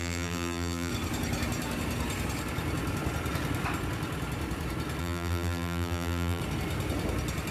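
Chang Hong single-cylinder diesel engine running steadily under load, driving a belt-driven emergency fire pump, with the rush of the water jet from the pump's outlet.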